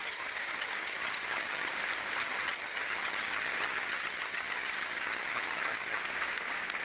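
A large crowd applauding, a dense, steady patter of many hands clapping.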